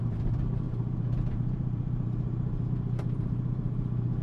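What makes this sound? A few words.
truck engine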